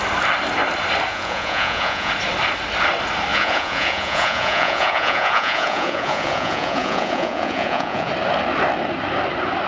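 Steady jet roar from a MiG-29 fighter's twin RD-33 turbofan engines during a slow, low pass, with voices over it.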